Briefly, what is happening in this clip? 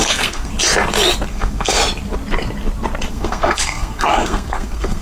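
Close-miked mouth sounds of a person biting and chewing slices of raw salmon.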